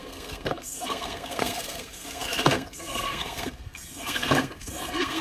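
Electric motor and geartrain of a Remo Hobby 1093-ST 1/10 scale RC crawler whining in short throttle spurts, the pitch gliding up and down, with a few knocks of the tyres on creek rocks.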